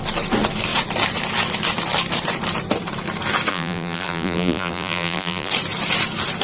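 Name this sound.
plastic packaging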